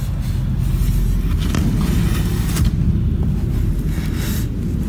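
Low steady rumble of handling noise on a hand-held camera, with two sharp knocks about a second apart near the middle.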